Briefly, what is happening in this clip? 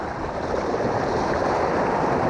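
Sea waves washing and breaking against shoreline rocks, swelling louder several times, with wind buffeting the microphone.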